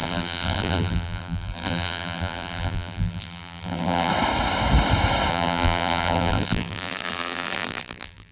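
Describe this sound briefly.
A ground fountain firework sprays sparks with a rushing hiss and an occasional pop.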